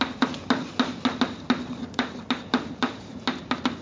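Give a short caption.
Chalk writing on a blackboard.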